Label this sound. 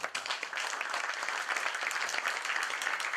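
audience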